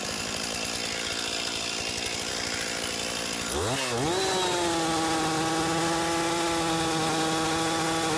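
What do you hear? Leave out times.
Stihl chainsaw running loud.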